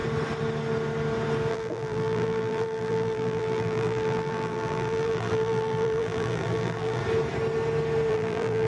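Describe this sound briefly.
The Grand Éléphant mechanical elephant's diesel engine and hydraulic drive running as it walks: a loud, steady machine drone with a constant hum.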